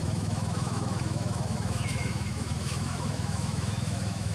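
Outdoor ambience: a steady low rumble, with a short high call that rises and then levels off, repeated three times about two and a half seconds apart.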